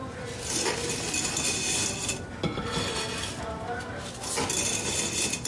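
Dry spaghetti strands being pushed into a stainless-steel pot of salted water at the boil, clattering and rattling against the pot's metal in three bouts with short pauses between.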